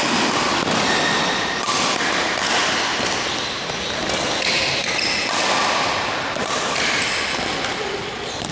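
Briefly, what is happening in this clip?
Badminton rally: rackets striking the shuttlecock back and forth with irregular sharp hits, mixed with the players' quick footwork on the court mat.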